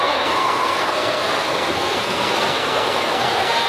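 Steady, loud wash of water noise and splashing echoing in an indoor swimming pool, with faint voices under it.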